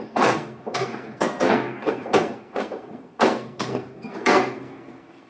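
Repeated metal clacks and rattles from a Husqvarna hydrostatic lawn tractor's brake pedal and parking-brake lever being worked over and over, about two a second, going quieter about five seconds in. The parking-brake mechanism is not catching: it is messed up, with one part of the linkage disconnected.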